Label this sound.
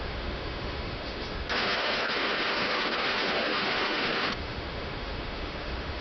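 stream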